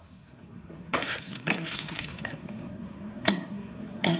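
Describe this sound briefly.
Hand tools and metal parts being handled on a workbench.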